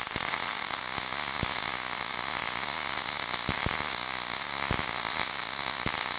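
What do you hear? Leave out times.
MIG welding arc burning Rockmount Polaris MIG wire onto a painted, rusty pipe: a steady hiss with occasional sharp pops.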